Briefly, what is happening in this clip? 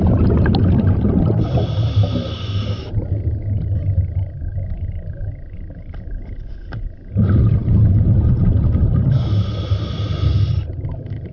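A scuba diver breathing through a regulator underwater.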